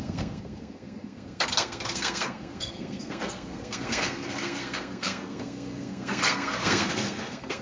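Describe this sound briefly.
Excavator's diesel engine running steadily under hydraulic load, with frequent metal clanks and scrapes as its shear attachment grabs chopped-up steel roo bars (vehicle bull bars) and drops them into a skip bin.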